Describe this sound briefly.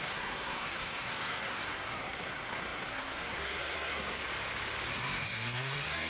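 Steady city street traffic noise.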